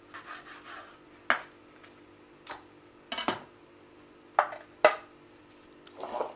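Chef's knife working through raw chicken thigh on a bamboo cutting board, with soft scraping, then several sharp knocks and clatters of the knife and board against the counter as they are set down and moved. A faint steady hum underneath.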